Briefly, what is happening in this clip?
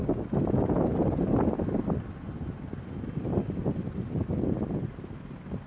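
AH-64 Apache helicopter running on the ground with its rotor turning: a steady low drone.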